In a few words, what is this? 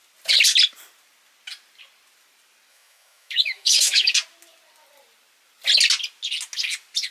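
budgerigar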